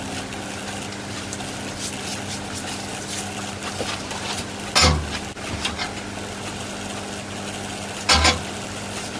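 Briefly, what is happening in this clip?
A paintbrush knocking against the rim of a metal paint tin: about ten sharp clinks with a short metallic ring, irregularly spaced, over a faint steady hum.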